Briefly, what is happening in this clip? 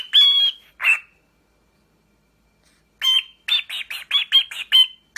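Cockatiel chirping and warbling in a fast run of short, high chirps, repeating one clear whistled note over and over.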